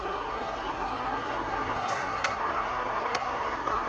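Steady car engine and road noise heard from inside the cabin as the car creeps along in slow traffic, with a couple of brief clicks about two and three seconds in.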